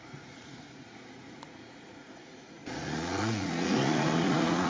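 Jeep Wrangler's engine running at low revs, then about three seconds in revving hard as it powers up a sandy slope, with the hiss of tyres churning sand. The revs rise and fall and ease off near the end.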